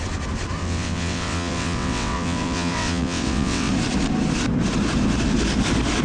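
Wind blowing across the microphone: a steady rushing noise with a deep rumble that grows slightly louder.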